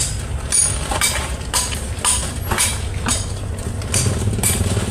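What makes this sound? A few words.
gravel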